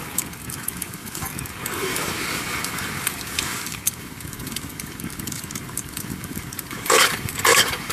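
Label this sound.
lantern pump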